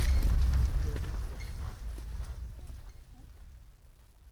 Chinese girl enjoying bird sounds
Small Chinese girl enjoying the sounds of coots and ducks at the Hofvijfer. Binaural recording.
The Hague, The Netherlands